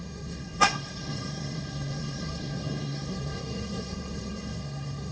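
A single short car horn toot about half a second in, then a steady low hum.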